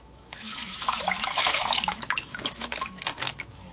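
Beef bone broth pouring from a pouch onto rice in a pot, a splashing pour from about half a second in to about two seconds. Then small splashes and drips as fingers move the rice about in the liquid.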